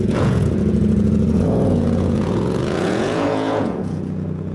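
Yamaha MT-07's parallel-twin engine through a handmade exhaust, revving up as the motorcycle pulls away and accelerates. Its pitch climbs and then drops about three to four seconds in, and the engine gets quieter toward the end as it moves off.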